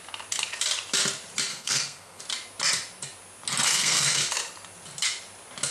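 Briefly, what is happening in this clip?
Toy compressed-air car: rapid hand-pump strokes charge its air tank.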